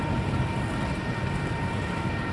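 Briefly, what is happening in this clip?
Freight train cars rolling slowly past: a steady rumble of steel wheels on rail, with a steady high whine over it.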